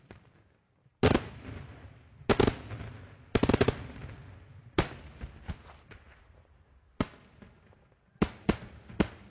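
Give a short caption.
Daytime aerial fireworks shells bursting in a run of sharp bangs, each trailing off in an echo. A few spaced bangs come first.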